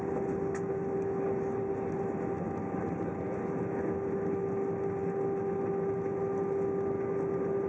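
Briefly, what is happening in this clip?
Airbus A320's jet engines at idle heard from inside the cabin over the wing while the aircraft rolls on the ground after landing: a steady whine over an even rush of noise.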